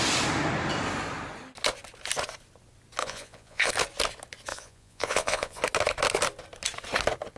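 Footsteps in slippers on paving stones: irregular sharp clicks and scuffs, sparse at first and then quicker, after a short stretch of steady room hiss.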